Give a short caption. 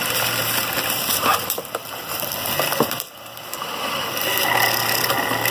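Electric tracked robot chassis driving over concrete and dry grass: the rubber tracks rattle and crunch.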